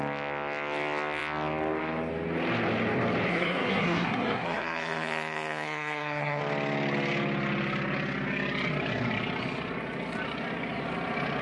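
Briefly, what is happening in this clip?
Aerobatic propeller biplane's engine droning steadily overhead, its tone sweeping up and down as the plane loops, climbs and dives.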